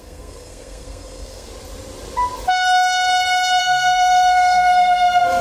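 An Indian Railways electric locomotive hauling a freight train comes closer, growing louder, and sounds a brief toot followed by one long horn blast of about three seconds whose pitch sags slightly at the end. The locomotive then passes close by with a loud rumble of wheels and wagons.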